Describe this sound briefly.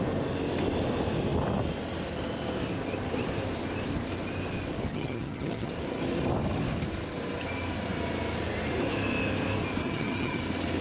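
Twin-cylinder adventure motorcycle engine running under way, revving up and easing off through the gears.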